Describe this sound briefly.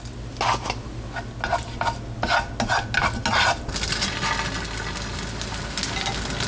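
Food frying in oil in a frying pan, sizzling as it is stirred.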